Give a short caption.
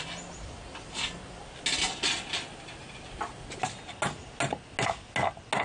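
Machete striking short sections of green bamboo on a stone slab.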